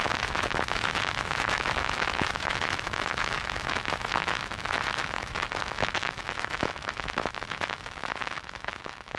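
Firework-like crackling and popping that slowly dies away.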